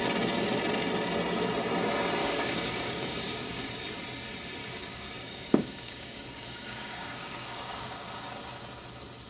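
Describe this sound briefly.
Hot water and steam hissing out of the open boiler drain of a Rocket Classic heat-exchange espresso machine into a steel sink, pushed out by the boiler's heat and slowly fading as the steam boiler empties.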